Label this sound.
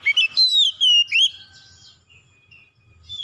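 magpie-robin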